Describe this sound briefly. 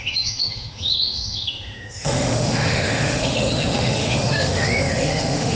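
Many songbirds singing together, dense overlapping chirps, trills and repeated notes.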